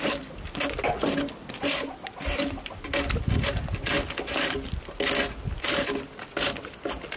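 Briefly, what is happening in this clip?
Drawknife peeling bark off a log: a rapid, irregular series of short scraping strokes of the blade along the wood. Chickens cluck in the background.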